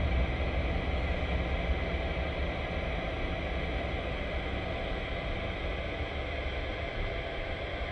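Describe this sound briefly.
Steady white-noise hiss over a deep low rumble, slowly fading: a white noise machine running in a dark bedroom.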